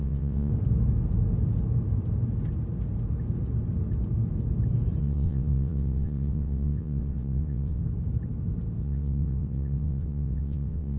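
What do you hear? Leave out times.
A car driving at road speed: a steady, dense low rumble of engine and tyre noise, with faint light clicks through it.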